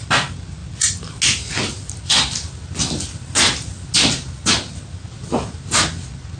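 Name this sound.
footsteps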